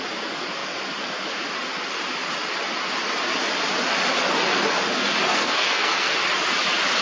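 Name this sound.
background noise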